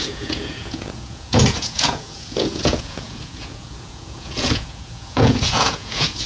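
Cardboard toy boxes and packaging being handled and shifted in a plastic storage tote: scattered knocks and rustles, the loudest about a second in and again near the end.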